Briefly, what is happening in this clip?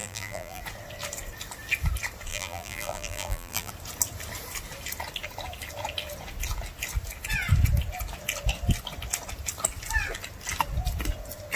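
A German shepherd puppy chewing a raw chicken quarter, the bones crunching and cracking in irregular sharp clicks. A few dull low thumps come in between.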